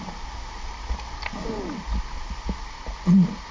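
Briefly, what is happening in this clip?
River water sloshing and gurgling around an action camera riding at the water's surface.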